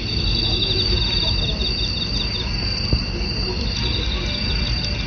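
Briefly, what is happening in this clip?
Crickets and other night insects trilling: steady high-pitched tones with a rapid pulsing chirp over them. Under this are a low rumble and faint distant voices.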